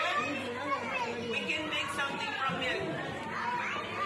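Many voices talking over one another: a roomful of young children chattering.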